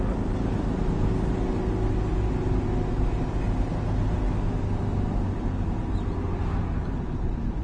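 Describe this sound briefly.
A car driving along at speed, heard from inside the cabin: a steady rumble of engine and tyre noise.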